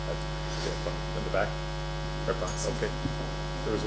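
Steady electrical mains hum in the microphone and sound-system audio, with a few faint, brief snatches of distant voices.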